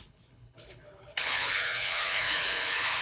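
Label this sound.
electric shaver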